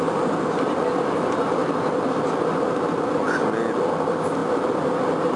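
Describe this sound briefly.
Steady jet airliner cabin noise from a window seat: the even rush of the engines and airflow.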